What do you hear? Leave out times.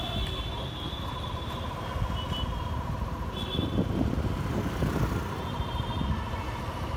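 Busy street traffic of cars, auto-rickshaws and motorbikes running steadily.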